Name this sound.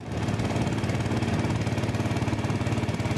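boat engine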